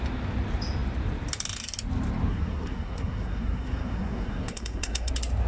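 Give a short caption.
Ratchet-type piston ring compressor being worked around a piston, its pawl clicking in short runs.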